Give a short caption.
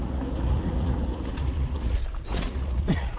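Wind buffeting the camera microphone and knobby tyres rumbling over a dirt trail as a mountain bike rolls downhill at speed.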